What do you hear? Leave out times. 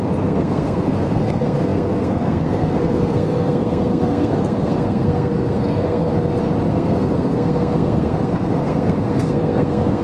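Cabin noise of an Airbus A320 with CFM56 engines heard from a window seat over the wing on short final and landing: a steady rush of airflow and engine hum with a single tone sliding slightly lower in pitch.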